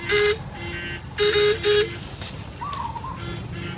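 Electric fishing shocker buzzing in short loud bursts as current is pulsed into the stream through its electrodes: one buzz about a third of a second in, then two close together around one and a half seconds in. A fainter pulse repeats about twice a second underneath.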